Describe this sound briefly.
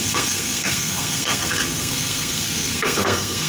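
Chopped onion sizzling and frying in hot oil in a wok, being browned until it takes some colour. Sharp scrapes and clinks of a spoon and spatula against the plate and pan come a handful of times.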